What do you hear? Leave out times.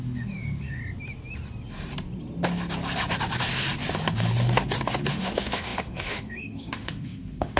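A sheet of paper rustling and crinkling as the jaws and cutting edges of combination pliers are closed and dragged on it, with many sharp clicks throughout.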